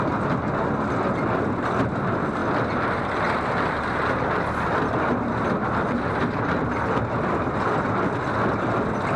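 Welger AP 53 conventional baler running off a Fordson Dexta tractor, its pickup taking in straw fed by hand. Baler and tractor together make a loud, steady machinery noise.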